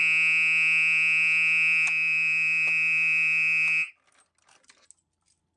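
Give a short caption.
Older Gentex SHG fire alarm horn sounding a loud, steady continuous tone, set off from a manual pull station.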